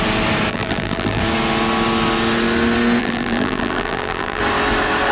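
TEANDE 1400 W electric pressure washer running, its pump motor humming under a loud steady hiss of the water jet spraying onto vinyl siding. Near the end the spray stops and the motor hum drops in pitch as it winds down.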